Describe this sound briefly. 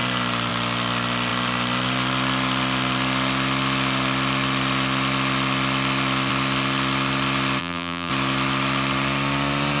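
Maruyama MS053D-20 backpack power sprayer's small two-stroke engine running steadily while the wand sprays mist.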